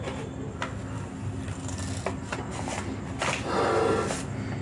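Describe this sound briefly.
Plastic piping bag of whipped cream rustling and crinkling in the hands as it is squeezed.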